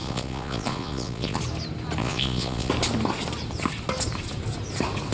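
Tennis ball being struck by rackets and bouncing on a hard court during a doubles rally: a series of sharp pops spaced about half a second to a second apart, over a steady low hum.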